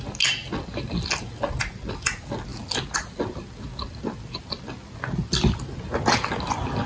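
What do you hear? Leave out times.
Wet eating sounds: fingers squelching through thick soup and soft starch fufu on a plate, with chewing and lip smacking, a steady run of short, sticky clicks.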